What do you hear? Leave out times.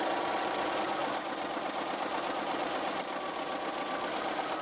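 Bernina sewing machine stitching a long straight seam, its motor speed rising and easing off a few times.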